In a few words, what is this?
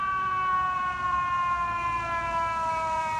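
siren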